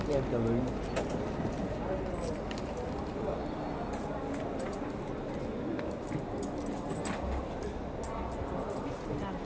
st. gallen (CH), main station, pedestrian subway - st. gallen (CH), main station, pedestrian underpass
recorded june 16, 2008. - project: "hasenbrot - a private sound diary"
Saint Gallen, Switzerland